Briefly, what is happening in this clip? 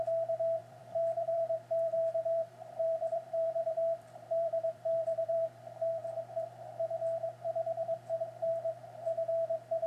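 Morse code (CW) on the 40-metre band from a ham radio transceiver: a single steady tone keyed on and off in dots and dashes at an even sending speed.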